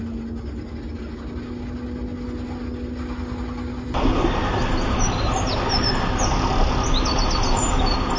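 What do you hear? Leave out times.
Narrowboat under way: a steady low hum from the boat's drive over a rumble of wind and water, with small birds chirping and trilling throughout.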